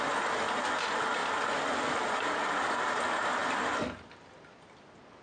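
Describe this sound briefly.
Candy GrandO Simply-Fi front-loading washing machine during its wash.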